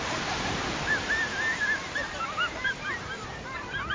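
Shallow surf washing on a sandy beach, with many short, quick bird calls overlapping from about a second in.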